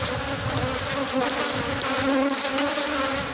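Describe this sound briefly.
Honeybees buzzing around an open hive, a steady pitched hum that swells and fades as single bees fly close past.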